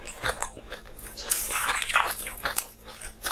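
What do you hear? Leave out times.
Close-miked crunching and chewing of frosty pink ice pieces: irregular crackling bites throughout, with heavier bursts of crunching several times.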